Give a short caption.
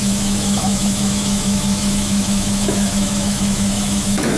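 Fish in a thick spice and onion masala sizzling in a non-stick pan, with a spatula stirring and scraping through it and a few sharp clicks of the spatula against the pan.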